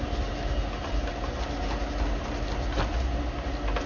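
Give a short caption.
Cloth rubbing along an Epson L3110 inkjet printer's carriage guide rail, with scattered light clicks, over a steady low mechanical hum.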